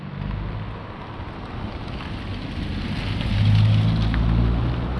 Sound effects > Vehicles
toyota yaris
Car, Tampere, field-recording